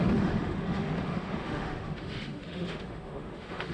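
Plastic kayak hull dragged over a gravel riverbank, making a steady scraping rasp over the stones, with a few sharper crunches in the second half.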